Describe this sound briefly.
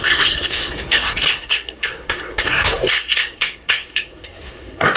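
A gloved hand mixing chunks of seasoned raw meat in a glass bowl.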